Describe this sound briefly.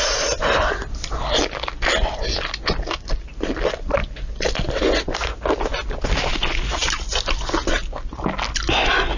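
Close-miked eating of braised bone-in ribs: biting, tearing and chewing the meat, heard as a steady run of irregular crunches and clicks.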